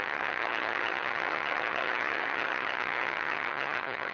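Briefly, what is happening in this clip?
A large audience applauding steadily.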